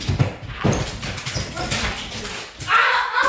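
A dog yelping and whining, with scuffling between the cries and a longer run of high whines near the end.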